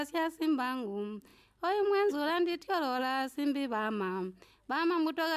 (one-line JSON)
{"title": "Tusimpe Pastoral Centre, Binga, Zimbabwe - Regina's lullaby for a girl...", "date": "2016-07-06 11:30:00", "description": "...during the second day of our workshop, we talked at length about the culture among the Batonga and how it is passed on traditionally especially among women and children… Regina, community based facilitator for Kariyangwe sung a beautiful lullaby for us as an example… we encourage her to sing again and record herself...", "latitude": "-17.63", "longitude": "27.33", "altitude": "605", "timezone": "GMT+1"}